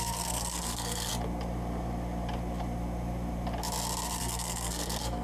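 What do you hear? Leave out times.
Epson MX-80 III dot matrix printer's nine-pin print head printing two lines.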